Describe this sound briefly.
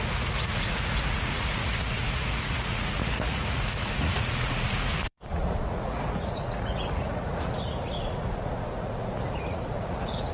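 Steady outdoor background noise with faint, scattered bird chirps and a short trill.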